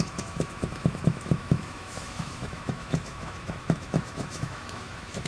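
Razor blade scraping cured windshield-repair resin off the glass in short, quick strokes. It comes through as a quiet, uneven run of small clicks and scrapes, several a second.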